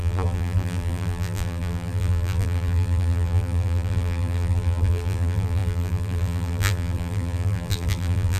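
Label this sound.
tongs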